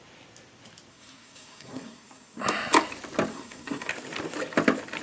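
Phillips screwdriver and gloved hands working on the metal battery bracket inside a UPS, driving a screw. After a quiet start, a run of irregular clicks and scrapes begins about two and a half seconds in.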